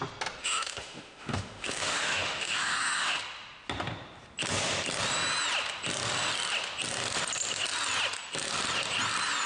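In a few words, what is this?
power tool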